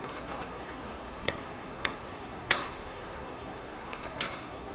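Four scattered light metallic clicks and taps, the third the loudest, as a thermostat housing and its bolts are handled and set in place on an engine.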